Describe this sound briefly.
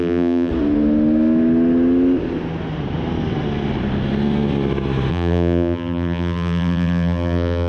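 Honda CRF150R's four-stroke single-cylinder engine revving under hard acceleration. It rises in pitch several times and falls back each time the throttle closes.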